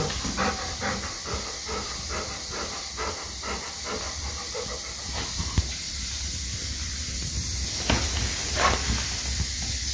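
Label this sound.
dog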